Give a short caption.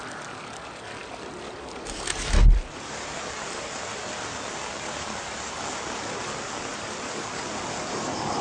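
Nature ambience.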